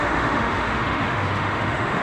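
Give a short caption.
Motor-vehicle engine idling with a steady low hum, under a constant wash of street traffic noise.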